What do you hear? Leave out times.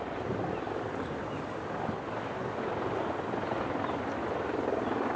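Helicopter flying, its rotor beating steadily over a broad rushing noise.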